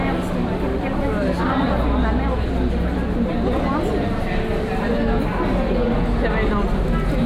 Covered Markets, Oxford - Ben's Cookies stand
waiting in the queue for Ben's cookies
(Sony D50, OKM2)